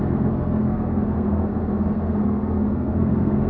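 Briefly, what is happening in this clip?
Expedition truck's engine idling steadily.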